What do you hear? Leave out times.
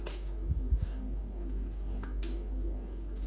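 Hands scooping and pressing a moist minced chicken shami kebab mixture into a patty: scattered soft squishes and light pats.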